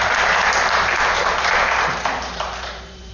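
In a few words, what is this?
applause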